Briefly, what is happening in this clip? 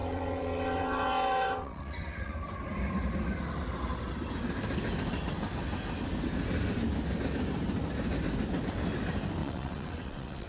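Freight locomotive horn blowing a chord.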